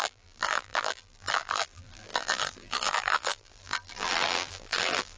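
Hand ice auger's blades cutting and scraping into lake ice: a run of short, crunching scrapes, then a longer unbroken scrape from about four seconds in.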